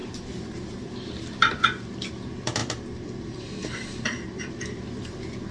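Light clicks and knocks of tableware and food containers during a meal eaten at a table, a pair of sharp clicks about one and a half seconds in and a few more around three seconds in, over a steady low hum.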